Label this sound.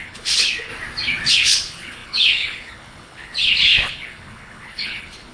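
bird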